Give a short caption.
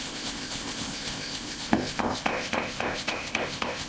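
Power hammer striking a red-hot mild steel bar in a rapid, continuous run of blows, flattening the blade of a forged spatula.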